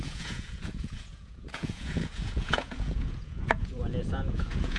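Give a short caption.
A bamboo pole prodding and poking through a pile of trash, giving irregular scattered knocks and rustles, over a steady low rumble on the microphone.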